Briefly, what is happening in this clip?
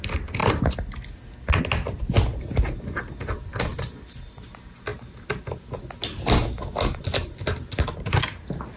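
Small clicks, taps and rattles of a precision screwdriver and small screws being worked out of a laptop's metal hinge brackets, with the plastic chassis being handled.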